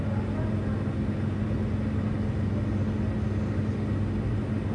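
Natural gas and oxygen bench torch burning steadily, a constant rushing noise, with a steady low hum under it.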